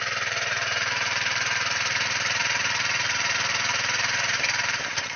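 Power sprayer's small engine and belt-driven pump running steadily, working again after a repair. The sound tapers off and cuts out right at the end.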